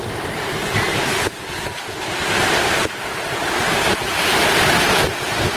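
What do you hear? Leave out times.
Small surf breaking and washing up the beach, swelling and easing, with wind buffeting the microphone. The sound jumps abruptly a few times.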